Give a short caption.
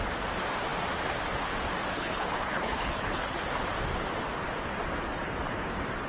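Steady rushing of a waterfall on the Skógá river, with wind buffeting the microphone.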